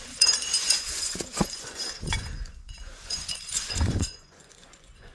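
Metal climbing gear (carabiners and quickdraws) clinking and jingling on a climber's harness as he moves up rock, with scattered clicks and brief ringing, and two louder low puffs about two and three and a half seconds in.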